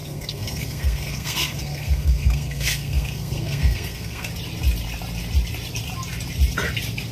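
Water splashing in irregular handfuls as someone rinses grit out of their eyes and face, over dull low thumps. A faint low hum stops about halfway through.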